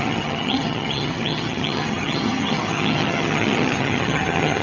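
Motor scooter's small engine running as it rides up and slows to a stop. A bird chirps over it, a short call repeated about twice a second in the first few seconds.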